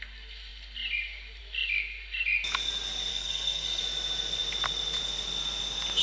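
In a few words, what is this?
insects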